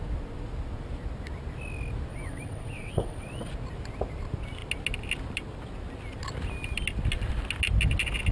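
A bird sings short warbling, gliding phrases in the background. A sharp knock about three seconds in, then from the second half a run of clicks and rustling as long binding rods are handled and carried against the laid hedge.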